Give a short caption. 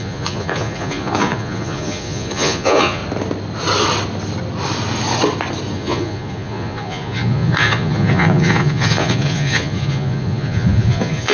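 A cardboard smartphone retail box being handled and opened: scattered rustles, scrapes and short clicks of card on card as the lid comes off.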